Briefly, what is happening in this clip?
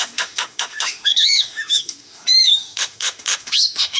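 Javan myna (jalak kebo) singing: fast, chattering runs of sharp repeated notes mixed with wavering, gliding whistles, broken by a few short lulls.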